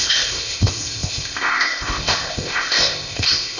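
Steamed beans and ginkgo nuts tipped into hot oil in an aluminium wok and stir-fried with a metal spatula: a steady sizzle, with the spatula scraping and clacking against the pan several times.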